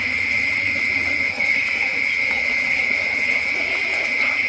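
Steady, high-pitched chorus of calling animals, a continuous shrill drone that does not let up, over faint low rustling.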